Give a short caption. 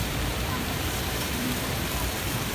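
Boneless chicken thigh skewers sizzling on a hot grill plate, a steady hiss.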